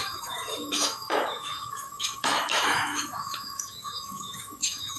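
Plastic spatula stirring a thick fish-and-flour batter in a plastic bowl: soft scraping with a few light knocks against the bowl, the loudest about halfway through followed by a short scrape.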